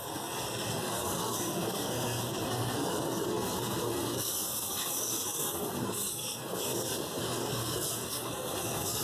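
Freight train of loaded soybean wagons rolling past close by: a steady noise of wheels running on the rails that rises and falls as the wagons go by.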